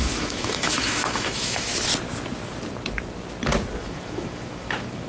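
Soft rustling for about two seconds, then a few scattered sharp clicks, the loudest about three and a half seconds in: small handling noises.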